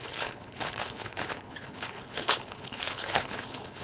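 Thin clear plastic wrapping crinkling in the hands in irregular crackles as a die-cast toy van is unwrapped from it.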